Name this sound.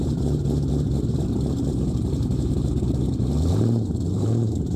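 car engine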